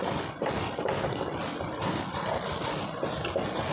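Marker pen writing on a whiteboard: faint squeaking strokes of the felt tip across the board, with a light tap about a second in.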